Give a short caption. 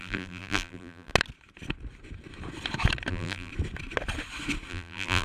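Action-camera handling noise.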